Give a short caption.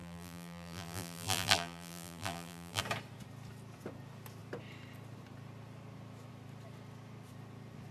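Wooden blocks and board offcuts knocking against each other as they are set on the ground.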